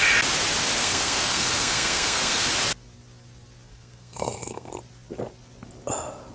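Loud burst of analogue TV static, an even hiss that cuts off suddenly about three seconds in, used as a VHS glitch transition. A few brief, much quieter sounds follow near the end.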